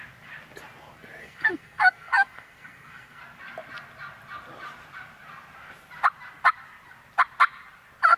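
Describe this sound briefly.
Wild turkeys yelping.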